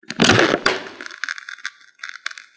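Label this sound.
pen writing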